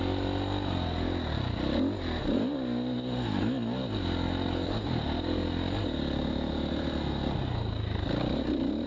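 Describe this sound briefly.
KTM 350 XC-F dirt bike's single-cylinder four-stroke engine under way, its revs rising and falling again and again, with a couple of brief lulls off the throttle.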